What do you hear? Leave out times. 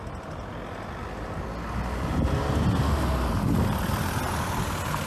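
Road traffic on a city street: cars driving past.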